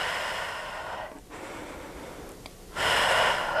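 A woman breathing audibly while exercising, one long breath in the first second or so, then a quieter stretch, then another breath about three seconds in, paced with slow lunge pulses.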